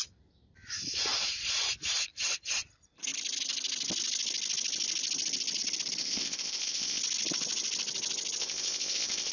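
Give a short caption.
Sandpaper wrapped round a wooden stick rubbed back and forth on a steel knife blade, hand-sanding it toward a polish.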